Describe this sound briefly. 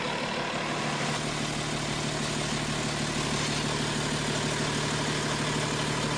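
Cummins ISL9 inline-six diesel engine of a Freightliner 108SD truck idling steadily.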